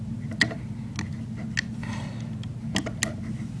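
About five light, sharp clicks at uneven intervals: a loom hook and rubber bands tapping against the plastic pegs of a Rainbow Loom. A low steady hum runs underneath.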